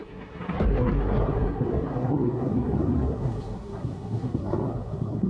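Thunderstorm ambience: thunder rumbling over steady rain, fading in over the first second with a deep rumble about a second in.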